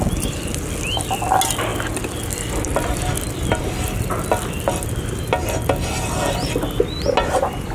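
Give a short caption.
Butter melting and sizzling on a hot griddle pan over a wood fire, with a wooden spatula scraping and spreading it across the pan; frequent small pops and clicks throughout.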